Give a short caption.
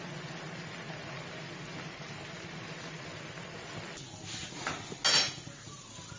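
Egg and bread frying in butter in a pan, a steady sizzle.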